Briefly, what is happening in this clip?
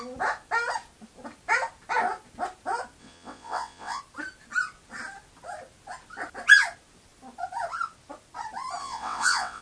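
A litter of three-week-old Entlebucher Mountain Dog puppies being very noisy: many short, high cries overlapping almost without a break, with a few sharper, louder ones standing out.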